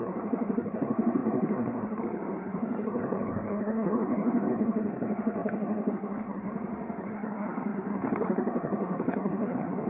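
Chinook tandem-rotor helicopter flying past, its rotor blades beating in a fast, regular throb that swells and fades in loudness.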